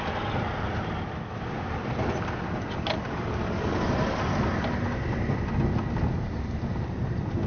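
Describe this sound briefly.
Steady road and engine noise heard from inside a vehicle's cabin while it drives on a dirt road.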